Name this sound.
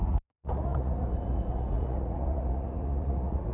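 motorcycle engine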